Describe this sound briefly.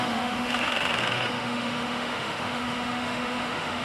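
Massey Ferguson 2607 tractor's diesel engine running as it works with its front loader.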